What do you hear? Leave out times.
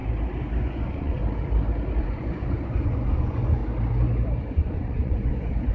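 Steady low rumble of idling vehicle engines with surrounding traffic noise.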